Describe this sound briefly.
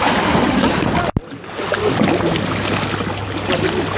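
Sea water sloshing and splashing close around a camera held at the surface by a swimmer.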